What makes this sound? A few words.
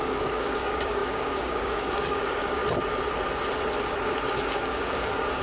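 background hum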